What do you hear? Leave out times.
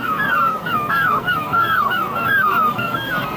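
Gulls calling.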